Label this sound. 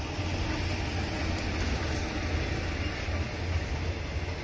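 train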